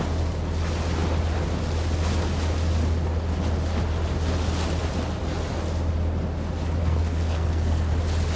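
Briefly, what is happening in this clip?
Steady low drone of a boat's engine under way, with wind buffeting the microphone and water rushing along the hull.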